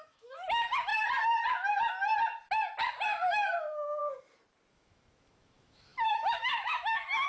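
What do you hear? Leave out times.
Two Italian greyhounds howling together, high wavering howls overlapping one another, each dog setting the other off. The howling comes in four bouts broken by short pauses.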